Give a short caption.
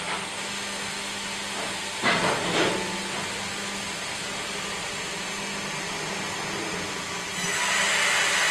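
Sawmill machinery running steadily: a Fimaksan hydraulic vertical band saw and automatic log carriage.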